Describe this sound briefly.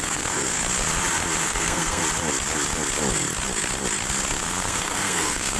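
Echo (Kioritz) 39cc two-stroke chainsaw running with the chain free.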